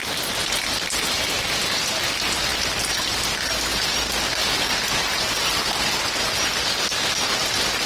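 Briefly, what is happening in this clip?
Light rain falling on a dry-stone wall: a faint, steady patter of drops with scattered sharper ticks of single drops hitting the stones.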